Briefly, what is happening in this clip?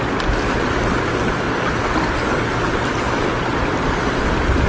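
Shallow river water flowing steadily over rocks, an even rushing wash.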